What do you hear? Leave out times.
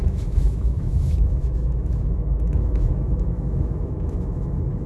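Car driving slowly through city streets, a steady low engine and road rumble heard from inside the cabin.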